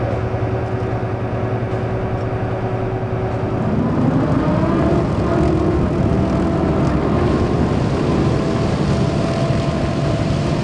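Tractor engine running a sugar beet defoliator. About three and a half seconds in, the pitch rises as the machine speeds up, then it holds steady at the higher speed.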